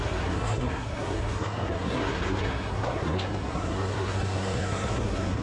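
Komatsu PC1350-11R mining excavator's diesel engine running steadily under load with a deep hum. Rock and coal clatter into the steel dump truck body between about one and a half and three seconds in as the bucket is emptied.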